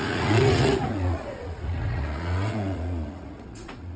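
Modified off-road 4x4's engine revving hard under load in repeated bursts, its pitch rising and falling as the truck climbs out of a muddy ditch; the revs die down toward the end, and a short sharp click sounds near the end.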